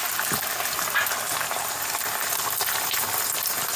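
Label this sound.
frying eggs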